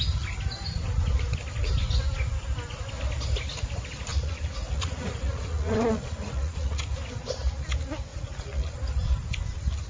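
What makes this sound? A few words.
fly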